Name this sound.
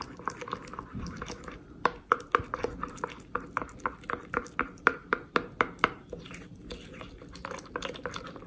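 stirring paste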